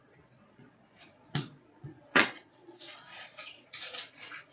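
Two sharp clicks of cards set down on a glass table, then the crackly crinkling of a foil trading-card pack being handled and opened.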